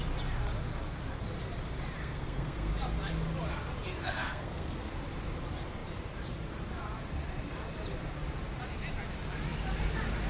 Ln., Zhongzheng Rd., Xinwu Dist. - Walking in the alley
Walking in the alley, Traditional market area, traffic sound
Taoyuan City, Taiwan, July 2017